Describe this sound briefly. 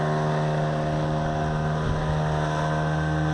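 Small open motorboat's engine running at a steady speed while under way, one even drone, with water rushing past the hull.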